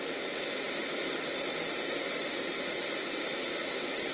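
Handheld gas torch on a fuel cylinder burning with a steady, even hiss as it heats an enamel-coated bead on a mandrel.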